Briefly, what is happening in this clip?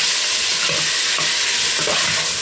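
Pork cubes sizzling in hot oil with onion and garlic in a stainless steel pot as they are sautéed. A metal utensil stirs them, scraping and clicking against the pot over the steady sizzle.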